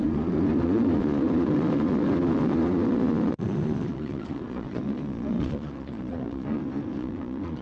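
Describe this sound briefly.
Automated side-loader garbage truck heard from inside the cab.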